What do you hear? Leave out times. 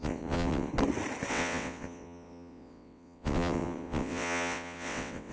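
Fireworks going off: repeated loud bangs and crackling, with a few falling whistles.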